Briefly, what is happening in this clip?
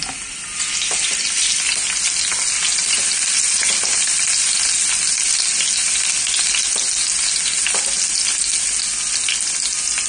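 Chopped garlic sizzling in hot oil in a nonstick frying pan.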